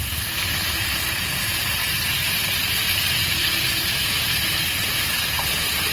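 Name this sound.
gas stove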